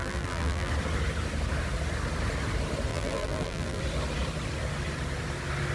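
Steady highway traffic noise: a low rumble under a hiss of tyres that swells and fades as vehicles pass, swelling again near the end.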